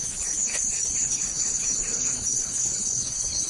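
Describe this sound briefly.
Insect chorus: a steady, dense high-pitched trilling of crickets.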